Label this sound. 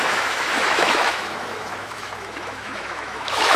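waves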